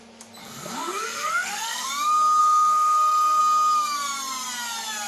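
Water-cooled 0.8 kW Chinese CNC spindle motor run from its VFD on a test run after its burnt-out power connector was repaired. A low electrical hum starts just after the beginning, then the spindle's whine climbs steeply in pitch as it spins up and holds at a high, steady tone for about two seconds, which is the loudest part. It then falls away as the spindle slows down.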